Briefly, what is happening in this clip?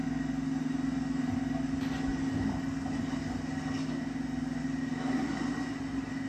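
Steady engine drone from an outrigger fishing boat, heard through a television's speakers, holding one even pitch with no change in speed.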